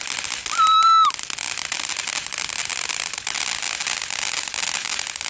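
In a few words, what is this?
fireworks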